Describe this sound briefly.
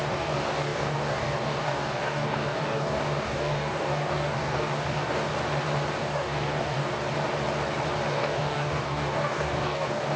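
Packard 99319 single-speed 1/5 hp electric motor spinning a 20-inch four-blade, 27° pitch LAU propeller at a constant speed: an even, unchanging hum with a steady rush of air.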